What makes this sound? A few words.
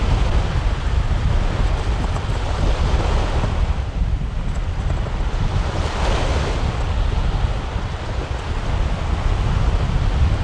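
surf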